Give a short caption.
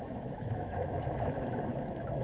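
Steady, muffled rushing and bubbling of air spilling from an air-fed sea-walker diving helmet, heard underwater through a GoPro's housing, with a few faint clicks.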